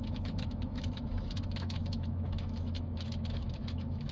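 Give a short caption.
Rain hitting a car's windshield and roof, heard inside the cabin as many small separate drop hits, over the steady low hum of the car's engine and road noise.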